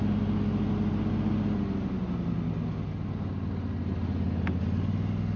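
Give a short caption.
Cub Cadet XT3 GSX garden tractor running steadily while mowing tall grass and weeds with its 42-inch deck.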